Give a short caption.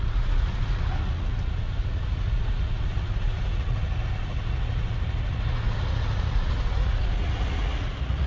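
Semi-truck's diesel engine running steadily as a low rumble, heard from inside the cab while the truck is manoeuvred at low speed.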